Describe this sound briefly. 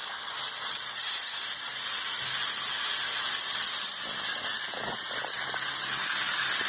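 Ferrorama toy electric trains with D-51 model locomotives running on the layout's track: the small motors whirring steadily, with scattered clicks of wheels over the rail joints.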